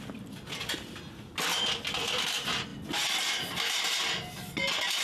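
Clattering and rattling of a small sheet-metal portable wood stove and its stovepipe sections being handled and set down on the ground, in several noisy bursts with sharp metallic clinks starting about one and a half seconds in.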